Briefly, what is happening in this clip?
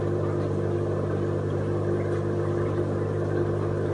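Steady low electrical hum of running aquarium equipment.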